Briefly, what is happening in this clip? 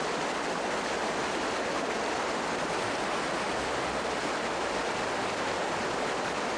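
Steady rush of a mountain river's current flowing over its rocky bed.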